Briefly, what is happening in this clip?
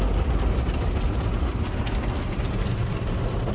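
MCWW tunnel car wash heard from inside the car: cloth wash media and mitter curtains scrub and slap across the body and windshield while water sprays.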